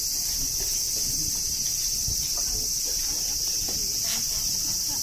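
A steady, high-pitched chorus of insects shrilling in the garden trees.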